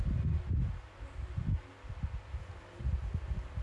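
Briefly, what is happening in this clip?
Black marker strokes coloring in on a paper sheet held on a drawing board. The scrubbing and tapping come through as irregular dull thuds and rubs, with a few short pauses.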